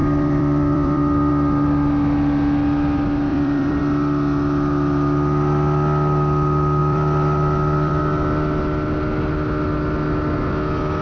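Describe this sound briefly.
Boat engine running steadily as the boat travels along the river, a constant hum with a hiss over it.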